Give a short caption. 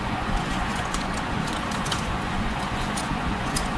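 Typing on a computer keyboard: scattered, irregular key clicks over a steady background hiss.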